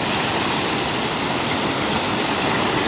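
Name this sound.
ocean waves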